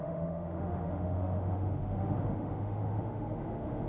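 Volkswagen car heard from inside the cabin, accelerating hard through about 80 km/h along a wet test track: a steady engine hum under load with even tyre and spray noise. The car is building toward the speed at which the test tyre aquaplanes.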